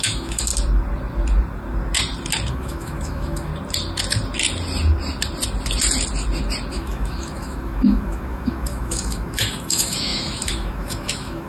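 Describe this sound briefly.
A lump of crunchy soap being cut and broken apart with a small blade in the fingers: a soft run of irregular crisp crackles and snaps as it crumbles.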